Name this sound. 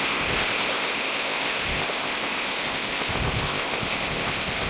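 rain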